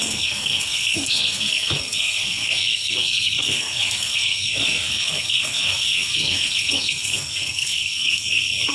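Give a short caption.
A large flock of young broiler chicks peeping continuously, many short high cheeps overlapping, with a steady high-pitched tone underneath.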